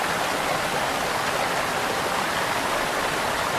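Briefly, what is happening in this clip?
Small waterfall and stream: water pouring and splashing steadily down shallow rock ledges in an even rush.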